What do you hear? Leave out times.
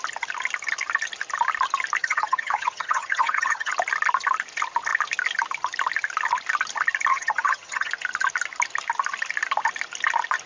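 Shallow stream water trickling and gurgling over stones, a steady chatter of small splashes and drips.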